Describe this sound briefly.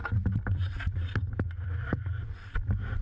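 Muffled handling noise from a GoPro in its waterproof housing on a pole. A steady low rumble.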